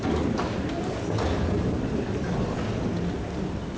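Three light footsteps on the stage floor in the first second and a half, over the steady room noise of a large hall.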